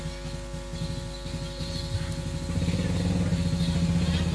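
An engine running with a fast even pulse, getting louder about two and a half seconds in, with faint children's voices behind it.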